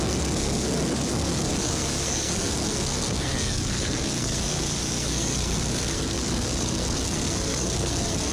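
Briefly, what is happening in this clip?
Go-kart engine running hard at racing speed, loud and steady, picked up close by a camera mounted on the kart.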